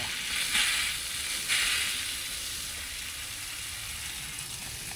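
Hot water running out of an Aquor hot-and-cold wall hydrant through its quick-connect hose connector, a steady hiss with two brief louder surges about one and two seconds in.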